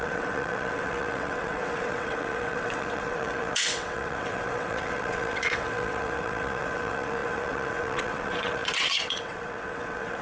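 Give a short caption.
Sharp metallic clicks and clacks of a Glock 43 pistol being field-stripped, as the slide comes off the frame and the recoil spring assembly is lifted out.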